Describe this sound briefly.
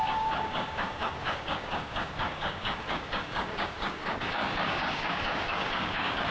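Steam locomotive running.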